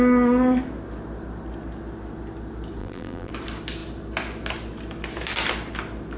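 A woman's drawn-out, steady 'hmm' for about a second while she tastes a chocolate-covered caramel, then the crinkling and rustling of a plastic stand-up snack pouch being handled.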